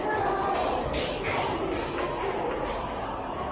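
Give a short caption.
Steady high-pitched cricket trill over faint room noise.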